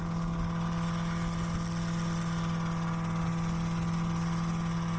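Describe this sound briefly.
Homebuilt single-seat helicopter's engine and rotor running steadily while it hovers just above the ground, a loud hum holding one pitch.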